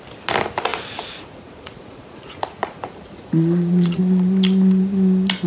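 A woman chewing a mouthful of broccoli, with a few soft crunches and wet mouth clicks. About halfway through comes a long, steady closed-mouth "mmm" of enjoyment, briefly broken near the end.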